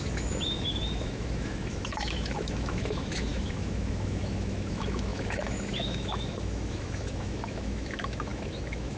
Porte-Joie, France - Eurasian wren
An eurasian wren is singing and a boat is passing by on the Seine river.
22 September